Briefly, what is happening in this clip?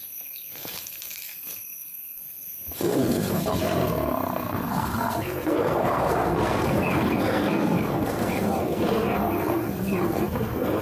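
Insects chirp steadily.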